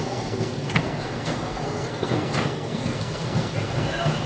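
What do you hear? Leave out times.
Electric bumper car running: a loud, steady low rumble from its motor and wheels, with a few faint short clicks and squeaks.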